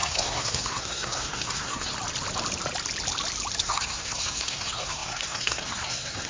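Garden pond fountain, water trickling and splashing steadily into the pond.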